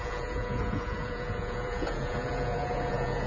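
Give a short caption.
Iveco Stralis side-loader garbage truck running at the kerb, its engine and lift machinery going with a steady whine while the arm tips a wheelie bin into the hopper.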